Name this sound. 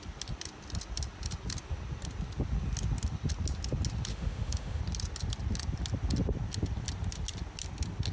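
abacus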